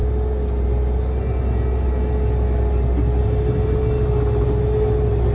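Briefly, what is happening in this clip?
A compact loader's engine running steadily, heard from inside the cab: a constant low drone with a steady whine above it.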